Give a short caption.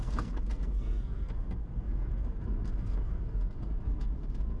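Toyota VX 4x4 driving off-road over a sandy, stony desert track: a steady low rumble of engine and tyres, with frequent small clicks and knocks from stones and rattles.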